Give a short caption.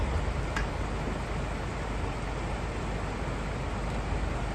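Heavy, steady rain falling.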